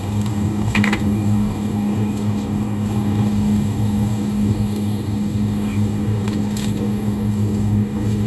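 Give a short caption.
Small battery-powered ladybug cat toy running on a tile floor, its tiny motor giving a steady buzz.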